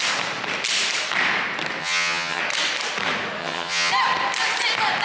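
Step team stomping and clapping in unison on a hardwood gym floor, a rapid run of thuds and sharp claps. A voice calls out about four seconds in.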